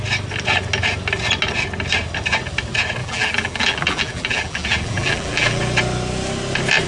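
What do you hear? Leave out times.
Metal tools and parts clinking and clattering as they are handled.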